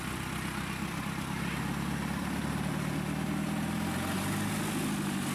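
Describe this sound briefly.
Engine of a tracked rice-hauling cart running as the loaded cart moves along a dirt path.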